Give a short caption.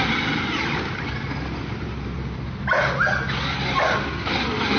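Electric Traxxas X-Maxx 8S RC monster truck driving on concrete.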